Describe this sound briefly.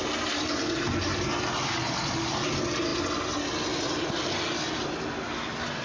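American Standard Madera flush-valve toilet being flushed.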